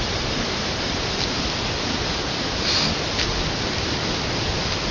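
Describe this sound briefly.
Hurricane wind and rain: a loud, steady rushing.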